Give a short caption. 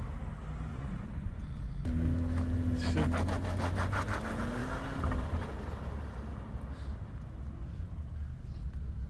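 Car engines driving and accelerating past with rising revs.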